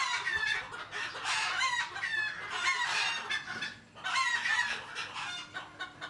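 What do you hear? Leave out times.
A flock of red junglefowl clucking and calling over one another without pause, with roosters crowing now and then.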